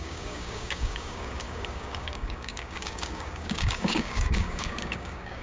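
Light scattered clicks and crinkles of a plastic powdered-drink sachet being handled and emptied into a plastic jar, with two soft knocks a little before and after four seconds in.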